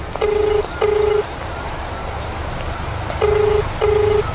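Telephone ringback tone heard through a mobile phone's loudspeaker: two double rings of a low steady tone, each ring under half a second, the pairs about three seconds apart. It is the call to the GSM motor starter's SIM ringing and not yet answered.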